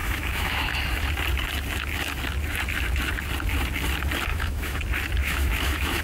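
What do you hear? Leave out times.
Ash and charcoal from a wood gasifier being shaken in a perforated sieve over a bucket: a faint, continuous gritty rustle of small pieces rattling and scraping, with many small clicks as the fine ash sifts through.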